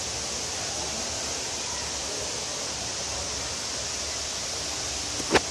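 Steady rushing hiss of a large indoor waterfall falling inside a glass conservatory dome. A single sharp click about five and a half seconds in.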